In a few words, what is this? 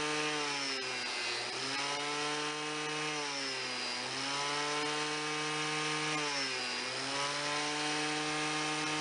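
angle grinder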